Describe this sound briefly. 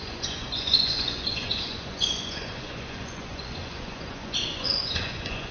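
Basketball shoes squeaking on a wooden gym floor as players run and cut.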